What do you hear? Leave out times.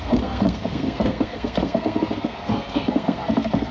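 Kintetsu Nara Line electric train running, heard from inside the carriage: a steady low rumble with a busy, irregular clatter of short knocks from the wheels and car body.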